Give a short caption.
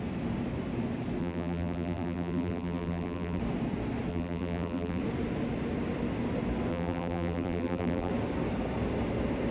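Interior running noise of a Korail Suin-Bundang line electric commuter train travelling through a tunnel.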